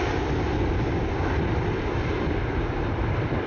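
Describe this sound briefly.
Airbus A340-300's four CFM56 turbofan engines at takeoff thrust as the airliner lifts off and climbs past.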